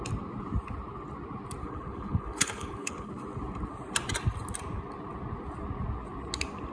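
Scattered sharp clicks and small cracks at irregular intervals from a hand-worked orange plastic sunflower-seed cracker, over a steady background hum.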